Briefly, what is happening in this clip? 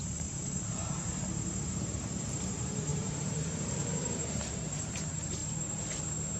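Outdoor ambience: a steady high insect whine over a low continuous hum.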